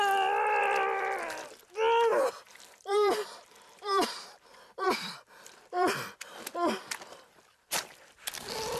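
A wailing voice: one long drawn-out cry that sags slightly in pitch, then about six short rising-and-falling cries roughly a second apart, like sobs, then a long breathy gasp near the end.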